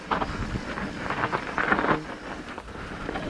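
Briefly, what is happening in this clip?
Electric mountain bike ridden over a rough trail: rattling and knocking of the bike over the ground, with wind on the microphone.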